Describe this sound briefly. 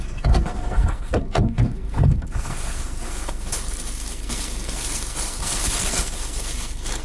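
Crinkling and rustling of mylar emergency blankets and foil-lined window covers being handled in a car.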